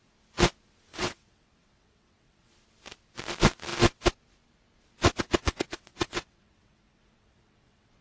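Short bursts of harsh crackling static from an analog FPV video link breaking up, over a faint steady hum. There are two single crackles, then a tight cluster about three seconds in and a rapid run of about eight near the end.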